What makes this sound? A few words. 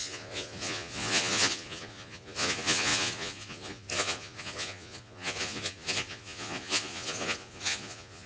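chip bag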